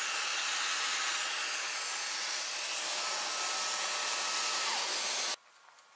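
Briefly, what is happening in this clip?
A few light knocks.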